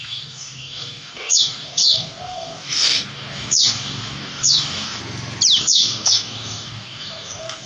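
Young prinias (ciblek) chirping: about eight short, high chirps that slide sharply downward, one or two at a time at irregular intervals.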